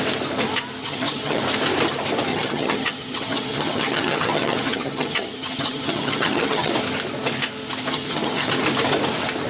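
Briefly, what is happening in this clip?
Automatic rotary-table assembly machine running: pneumatic cylinders and grippers clicking and clacking at irregular intervals, with air hiss, over a steady machine hum.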